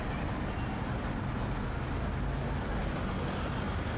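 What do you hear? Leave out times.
Steady low engine hum under an even background hiss.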